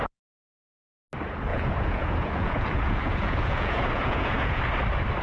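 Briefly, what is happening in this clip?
Sea waves washing and splashing over shore rocks, mixed with wind buffeting the microphone.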